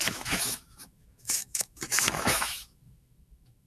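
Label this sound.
paper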